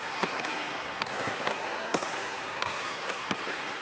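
Basketball dribbling: irregular sharp bounces of the ball on the court over a steady background hiss.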